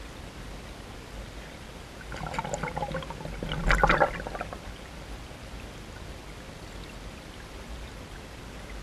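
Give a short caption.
Shallow stream water running steadily under ice.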